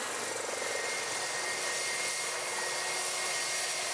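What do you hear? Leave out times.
Airbus A320 twin jet engines whining steadily at low taxi power as the airliner rolls along the runway.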